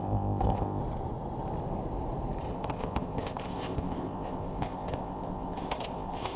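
Road and wind noise inside a moving car's cabin: a loud, steady rumble with scattered light clicks and rattles.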